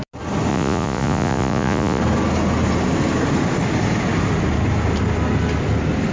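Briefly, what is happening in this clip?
Street traffic noise: a steady rumble of road vehicles.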